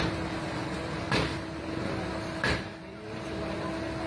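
Three sharp bangs about a second and a quarter apart, over a steady low hum.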